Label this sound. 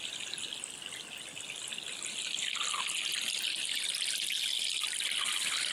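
stream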